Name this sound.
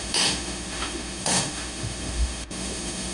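cookware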